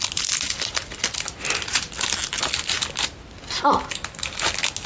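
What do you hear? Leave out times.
A snack wrapper being torn open and crinkled by hand, in two spells of rustling.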